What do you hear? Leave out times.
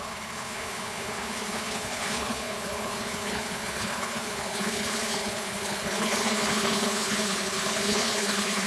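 Multirotor drone's propellers buzzing as it comes down to land, louder as it draws near, the pitch wavering up and down as the motors adjust speed.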